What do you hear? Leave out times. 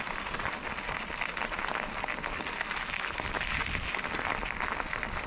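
Bicycle tyres rolling over the loose gravel of a rail grade: a steady, dense crackle of gravel under the wheels.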